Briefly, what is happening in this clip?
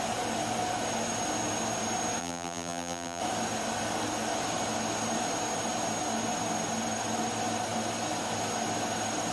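Vacuum cleaner motor running steadily with its suction hose nozzle pressed against the bare skin of a stomach: an even rushing hum with a thin high whine, unchanging throughout.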